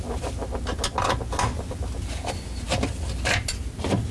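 Scattered light clicks and taps of a Torx screwdriver and loosened screws on a dishwasher's plastic pump cover while the cover screws are taken out, with one sharper click about a second in.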